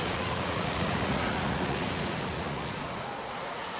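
Street traffic noise: a steady rumble of passing vehicles that slowly fades.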